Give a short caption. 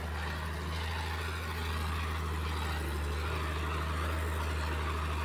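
Heavy diesel engine of an earthmoving machine running steadily with a deep, even drone.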